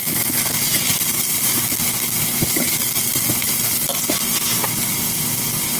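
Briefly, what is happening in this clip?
Chopped onion, garlic and ginger sizzling as they fry in hot oil in a stainless steel pot, with the scrape and tap of a silicone spatula stirring them.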